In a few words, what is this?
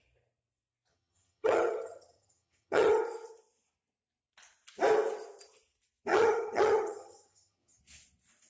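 dog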